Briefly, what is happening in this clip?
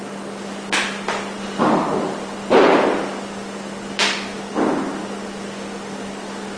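Spinning poi swishing through the air.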